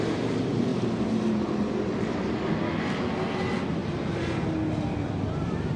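Race truck engines running hard as the trucks pass at speed on a paved short oval, the engine pitch dropping as a truck goes by. The sound cuts off abruptly near the end.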